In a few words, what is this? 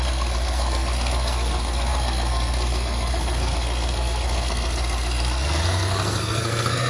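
car engine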